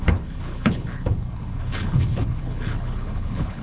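Boat motor running steadily, with wind on the microphone and several short, sharp splashes from a hooked coho salmon thrashing at the surface.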